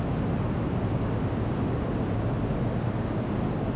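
Heavy rain pouring down, a steady dense hiss, heard from under the sheet roof of a covered walkway.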